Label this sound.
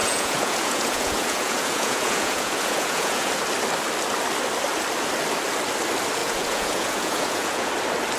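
creek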